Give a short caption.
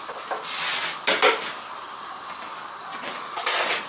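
Kitchen dishes and utensils clattering as they are handled: about five separate clinks and knocks.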